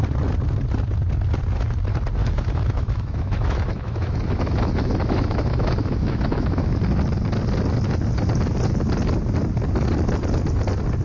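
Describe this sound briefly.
Loud, steady rush of freefall wind buffeting a helmet-mounted camera's microphone during a skydive.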